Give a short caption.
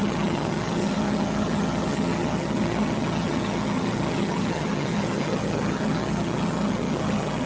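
Riding lawn mower's engine running steadily while mowing, holding one even engine note throughout.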